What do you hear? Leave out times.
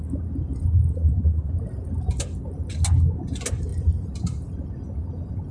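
Car driving at highway speed, heard from inside the cabin: a steady low rumble of engine and tyres on asphalt.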